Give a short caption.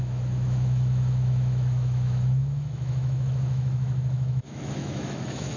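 Motorboat engine running steadily with a low, even hum.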